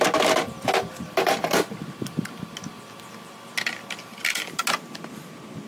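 Sharp plastic clicks and knocks from a Makita track saw being lifted out of its hard plastic carry case and set down: a quick cluster in the first two seconds, then a couple more about four seconds in.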